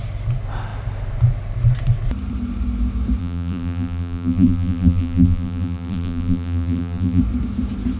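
Scattered computer mouse clicks, with a low steady hum coming in about two seconds in.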